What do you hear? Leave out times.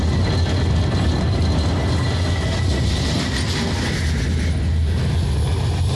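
České dráhy passenger train (locomotive and coaches) passing close by at speed: a loud, steady rumble of wheels on rail.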